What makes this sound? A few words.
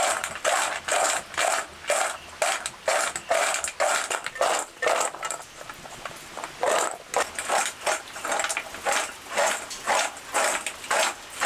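bowl tossing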